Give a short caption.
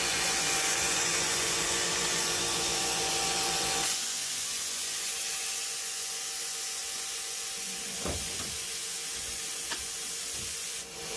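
Mori Seiki MT-1500SZ CNC turn-mill center running with a steady mechanical hum and hiss.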